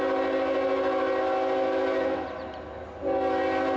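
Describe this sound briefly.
CSX diesel freight locomotive approaching with a low rumble.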